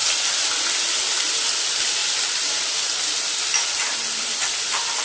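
Cumin and green chilli paste sizzling as it fries in hot mustard oil in a pan: a steady hiss with a few faint pops.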